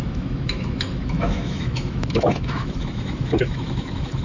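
King pin reamer turned by hand, shaving out a king pin bushing in a 1949 Ford F1's front steering knuckle on a light cleanup pass to size it for the pin: metal scraping and clicking in short strokes as the tool turns, loudest about two and a half and three and a half seconds in.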